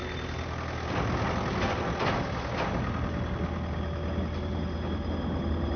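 Military vehicle engine running with a steady low rumble, with a few faint clicks between about a half and two and a half seconds in.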